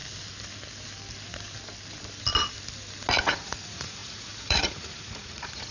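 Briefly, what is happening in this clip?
Raw white rice being stirred with a wooden spoon through butter and herbs in a hot pot, frying with a faint steady sizzle and the rustle of grains. It is the rice toasting in the fat before the boiling water goes in. Scattered sharp knocks of the spoon against the pot come through.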